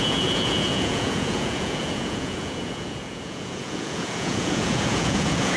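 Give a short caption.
River water running over stones makes a steady rushing haze. Over it comes a steady high buzzing insect chorus, which the uploader takes for cicadas already calling in late May. The chorus comes and goes in long stretches.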